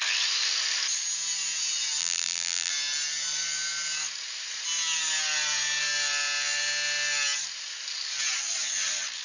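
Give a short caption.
Corded angle grinder cutting through the sheet-steel casing of a microwave oven: loud grinding over the motor's whine.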